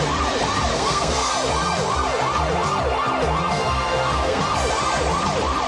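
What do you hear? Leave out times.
Police car sirens in a fast yelp.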